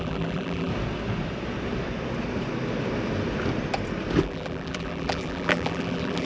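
A car driving slowly, heard from inside the cabin: a steady low rumble of engine and tyres, with a few light clicks and knocks between about three and a half and five and a half seconds in.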